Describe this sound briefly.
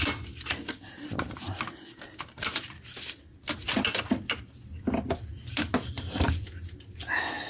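Irregular metallic clicks and knocks of a belt pulley and tools being handled against an engine's alternator bracket.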